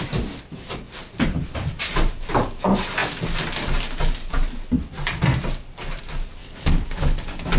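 Broom bristles sweeping and scraping across the floor and up a wooden wall in irregular strokes, some harder than others.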